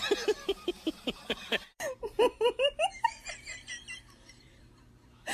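Human laughter in quick, evenly spaced bursts; after a cut about one and a half seconds in, a high giggle whose short pulses climb in pitch.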